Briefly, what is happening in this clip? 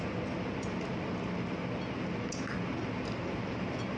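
Chopsticks and a spoon giving a handful of light clicks against dishes while eating.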